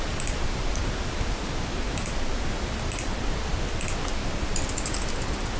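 Computer keyboard keys clicking: a few faint, scattered keystrokes, more of them near the end, over a steady low hum.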